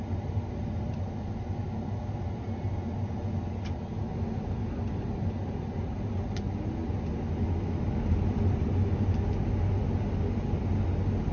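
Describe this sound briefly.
John Deere combine running while cutting wheat, heard from inside the cab.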